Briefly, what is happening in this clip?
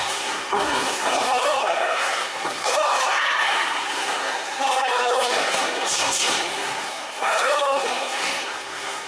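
Gloved punches and kicks thudding and slapping on gloves and guards during kickboxing sparring, with many voices calling out, echoing in a large training hall.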